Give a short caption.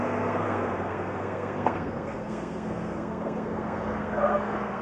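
Road vehicles driving.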